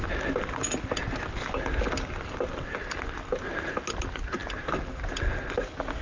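Mountain bike ridden along a dirt trail strewn with leaves: tyres rolling over the ground with a low rumble, and the bike rattling and clicking irregularly over the bumps.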